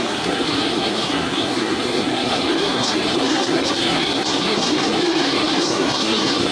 VGR; Sturmtaucher in der Nacht - Gmora; VGR; Oasis
Sturmtaucher im Liebesrausch